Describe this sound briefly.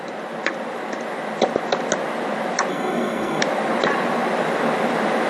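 Computer keyboard typing: about a dozen light, irregularly spaced key clicks, over a faint hiss that slowly grows louder.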